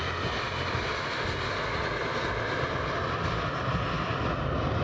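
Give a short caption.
Boeing 737 twin jet on its takeoff roll, its CFM56 turbofans at takeoff power.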